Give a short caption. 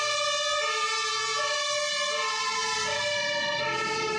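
Fire engine sirens on an emergency run.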